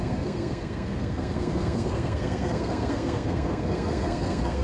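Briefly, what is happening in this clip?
CSX freight train's tank cars and covered hoppers rolling steadily through a grade crossing, wheels clicking over the rail joints, with the crossing's WRRS mini bell ringing over the wheel noise.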